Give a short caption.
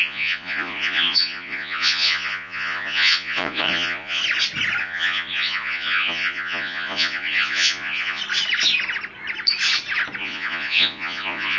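A group of cockatiels squawking and chattering continuously, many calls overlapping with no pause, over a faint steady low hum.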